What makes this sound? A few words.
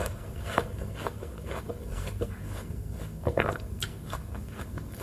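chewing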